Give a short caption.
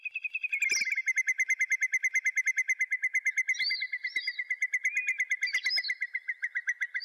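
Recorded curlew (gajahan) lure call.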